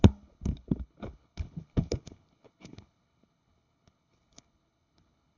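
Handling noise: a run of knocks and thumps as the laptop and camera are moved about, loudest in the first two seconds, then a few faint clicks.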